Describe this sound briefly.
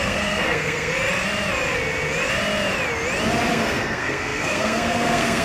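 ZMR250 FPV racing quadcopter's brushless motors and propellers whining, heard from the drone's onboard camera. The pitch wavers up and down with the throttle.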